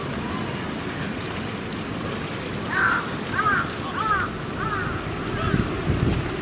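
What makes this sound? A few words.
animal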